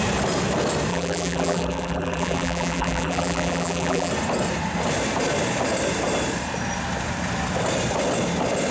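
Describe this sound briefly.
Norfolk Southern freight train led by four GE wide-cab diesel locomotives approaching and passing close by. The engine rumble grows steadily louder as it nears.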